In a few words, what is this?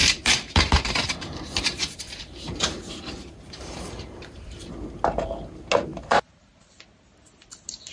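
hacksaw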